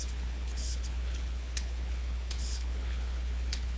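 Light scattered clicks, about seven in four seconds, with a few short hissy scrapes between them, from computer input while a drawing app's colour menu is worked. A steady low electrical hum runs underneath.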